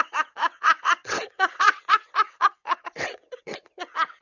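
A person laughing in a long run of quick, high-pitched bursts, about four or five a second.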